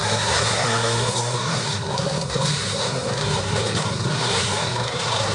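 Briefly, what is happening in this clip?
Engines of several compact demolition derby cars revving and running, their pitch rising and falling again and again.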